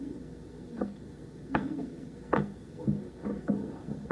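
Kitchen knife cutting pineapple on a wooden cutting board: a string of light, irregular knocks of the blade on the board, roughly one every half second to a second.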